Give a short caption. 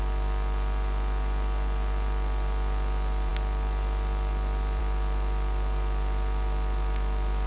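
Steady electrical hum with hiss.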